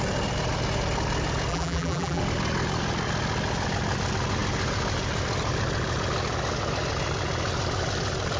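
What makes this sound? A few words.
diesel locomotive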